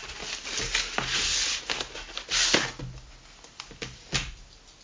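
A cardboard shipping box being opened and handled: scraping and rustling of cardboard as the flaps are pulled back and a product box slides out, with knocks against a wooden table and a louder knock near the end.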